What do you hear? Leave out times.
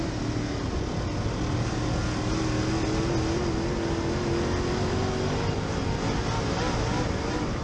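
Dirt Super Late Model race car's V8 engine heard from inside the car, running hard at high revs.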